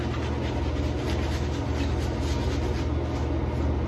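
Shaving brush swirled quickly over the face, building lather: a soft, rapid scratchy brushing, over a steady low hum.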